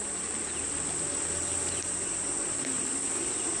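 Crickets chirring at dusk in a steady high-pitched trill, with a couple of faint clicks partway through.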